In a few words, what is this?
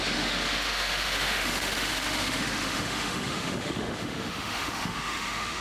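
crossing bell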